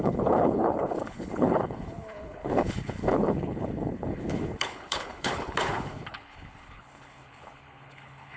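Rustling and crinkling of a sheet of wrap being handled and cut against a chicken pen, loud for about six seconds, with a few sharp snaps around four and a half to five and a half seconds in. Then it drops to a quiet low steady hum.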